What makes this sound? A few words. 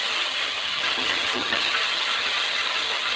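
frying food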